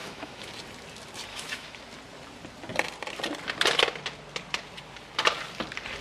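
Irregular scuffs and scrapes of feet and a plastic crate on stone steps, with a few louder scrapes in the second half.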